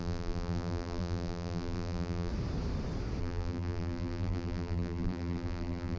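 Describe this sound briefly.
Steady rush of wind over a microphone mounted on the wing strut of a 1946 Piper J-3 Cub during a low approach and landing. The airflow noise drowns out everything else and holds level throughout.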